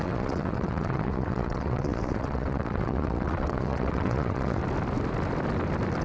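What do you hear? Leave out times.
2006 Mini Cooper S on the move: steady engine and road noise with a heavy low rumble.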